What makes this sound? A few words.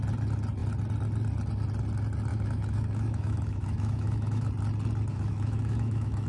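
car engine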